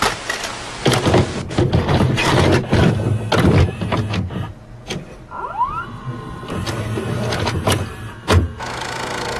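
VCR tape mechanism: a run of clicks and clunks with motor whirring as a cassette loads and starts to play, then one sharp click and steady tape hiss near the end.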